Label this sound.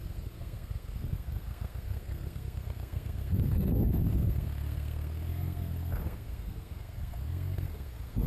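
engine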